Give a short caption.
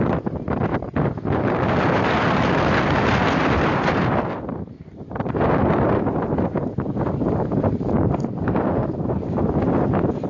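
Wind buffeting the microphone in loud, uneven gusts.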